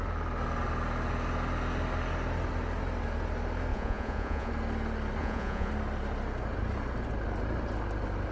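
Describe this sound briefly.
BMW R1200GS Adventure's flat-twin engine running at low speed, its pitch falling and rising a few times.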